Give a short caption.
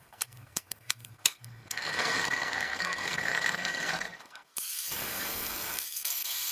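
Angle grinder with a cut-off disc cutting through steel strip: loud, even grinding noise in long runs broken by short pauses. Before it, a few light metal clicks and taps.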